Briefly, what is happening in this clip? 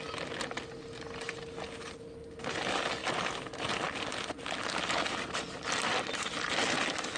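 Printed plastic sack rustling and crinkling as it is handled and twisted shut by hand.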